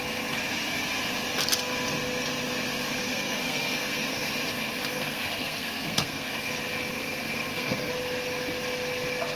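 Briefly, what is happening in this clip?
Plastic injection moulding machine running.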